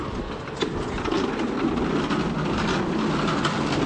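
Steady rumbling and rattling, with scattered knocks, as a mini split condensing unit is moved along a concrete walkway.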